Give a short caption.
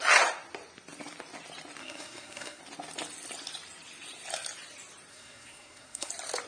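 A metal ladle stirring thin yogurt kadhi in a metal pan.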